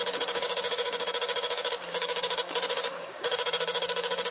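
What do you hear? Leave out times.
Electric fish-shocker (electrofishing machine) buzzing in rapid pulses while its pole electrode is in the water, cutting out briefly several times as it is switched off and on.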